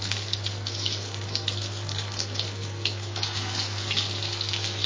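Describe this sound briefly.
Breadcrumb-coated chicken and potato kababs frying in hot oil over a medium flame: a steady crackling sizzle of many tiny pops, over a low steady hum.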